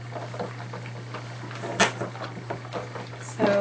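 Steam iron pressing and sliding over a trouser seam on an ironing board: soft rustles and light knocks of the iron and fabric being handled, with one sharp click about halfway through.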